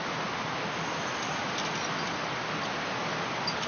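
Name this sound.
outdoor ambience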